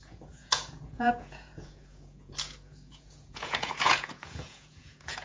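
Crinkling and rustling of a kraft paper pouch as small diamond-painting tools are slipped back into it and it is folded shut, with a few sharp clicks and a longer rustle about three and a half seconds in.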